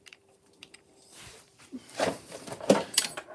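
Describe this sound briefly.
Handling of a small metal-and-plastic bench vise and a wooden block.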